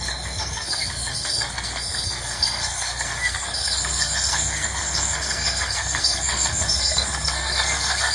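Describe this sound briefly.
Crawler tractor's engine running steadily under load as it pulls a deep plow, with the steel tracks clattering and squealing.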